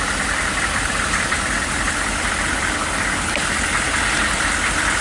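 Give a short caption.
1998 Hummer H1's V8 turbodiesel running steadily at low revs as the truck crawls down a steep dirt mound, with a few sharp clicks scattered through.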